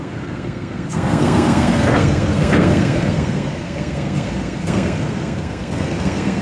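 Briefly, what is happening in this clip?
Thin stainless steel sheet and its clamps being handled on a laser cutter's steel slat bed: scattered sharp metallic clanks and knocks.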